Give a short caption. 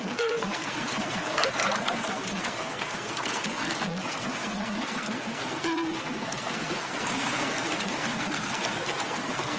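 Recorded river water trickling and flowing, played back as part of a piece composed from the sounds of a river, with a few short pitched notes here and there.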